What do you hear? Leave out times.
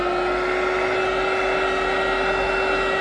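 A heat gun switched on and running steadily: a rush of blown air with a steady motor tone, passed over wet epoxy resin to bring out the silicone-oil cells.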